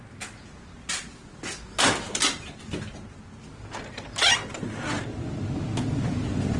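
A metal-framed screen door and a wooden front door being opened: latch clicks, rattles and knocks, the loudest about two seconds in, and a brief scraping sweep about four and a half seconds in. A steady low hum comes up in the last two seconds.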